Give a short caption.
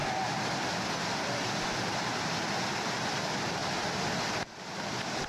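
Fountain water pouring and splashing down a stepped cascade: a steady loud rush.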